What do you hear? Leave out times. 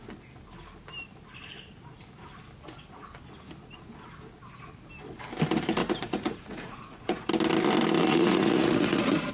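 A newly hatched Pharaoh (Japanese) quail chick peeping.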